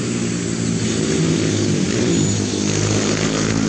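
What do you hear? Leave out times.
Two-wheel hand tractor's single-cylinder Kubota diesel engine running hard under load.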